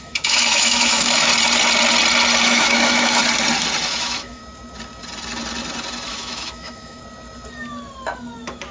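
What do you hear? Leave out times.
Wood lathe running while a scraper cuts inside an ash bowl.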